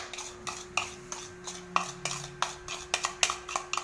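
Metal spoon clinking and scraping against a bowl in irregular sharp taps, about three a second, as sugar is spooned out onto sliced saba bananas.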